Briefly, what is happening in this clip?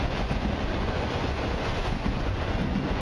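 Freight train of autorack cars rolling past at close range: a steady rumble of steel wheels on rail, with scattered clicks of wheels passing over rail joints.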